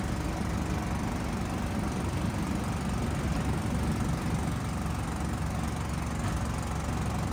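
Small engine of a motorized three-wheeled passenger cart running steadily under way, a low, even drone with a fast pulse.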